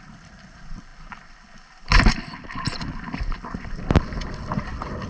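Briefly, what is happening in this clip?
Underwater ambience heard through a camera housing on a speargun.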